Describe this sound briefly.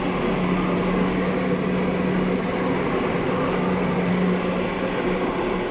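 Jet ski engine running steadily under load, pumping water up the hose to a flyboard, as a constant drone over a rush of water spray.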